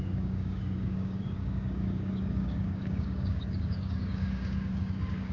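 Cessna 150's Continental O-200 four-cylinder engine at low power as the plane touches down and rolls along the runway: a steady low drone.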